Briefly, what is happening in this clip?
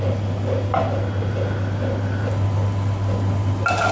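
Butter sizzling in a pot as a wooden spatula stirs it, over a steady low hum.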